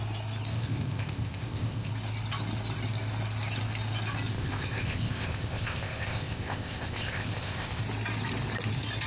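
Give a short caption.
Six-horse draft team pulling a metal disc harrow past. Hoof steps, clinking harness and chains, and rattling harrow parts grow denser and louder as the team comes close.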